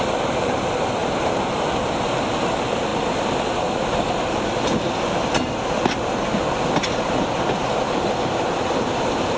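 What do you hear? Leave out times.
Diesel-hauled train running at speed, heard from an open carriage window right behind the locomotive: a steady mix of engine, wheel and rushing-air noise.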